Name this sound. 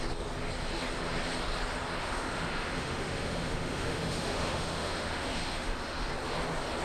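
aircraft engine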